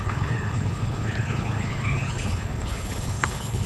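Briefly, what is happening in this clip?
Outdoor ambience: a steady low rumble under scattered high whistled calls that glide up and down, with a faint steady high whine.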